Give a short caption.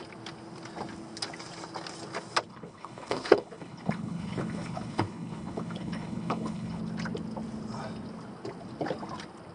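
Handling noise in a small fishing boat: scattered clicks and knocks of fishing tackle against the boat, with water sloshing at the hull.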